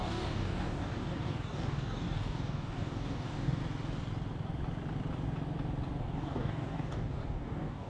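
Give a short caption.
Steady engine and road noise from a vehicle riding along a busy city street, with the hum of surrounding traffic.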